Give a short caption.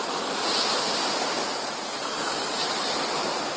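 Small waves breaking and washing up a pebbly beach.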